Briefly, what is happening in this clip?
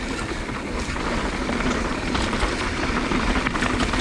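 Mountain bike rolling fast down a dirt singletrack, heard from a camera on the rider: wind buffets the microphone over a steady rumble of tyres on dirt. Frequent short clatters come from the bike rattling over bumps.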